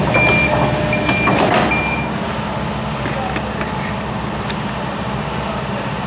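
Reversing alarm on construction machinery, a single-pitch beep repeating over the low running of its engine; the beeping stops about two seconds in, leaving the engine hum and a few faint high chirps.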